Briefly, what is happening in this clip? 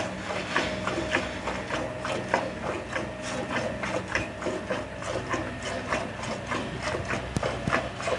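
Cow being milked by hand into a metal pot: a steady rhythm of short squirts of milk hitting the milk already in the pot.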